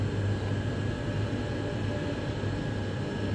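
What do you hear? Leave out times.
Mitsubishi Nexiez-MR machine-room traction elevator car travelling upward: steady ride noise with a low hum.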